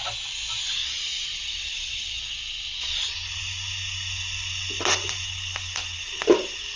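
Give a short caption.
TIG welding arc on a stainless steel tube.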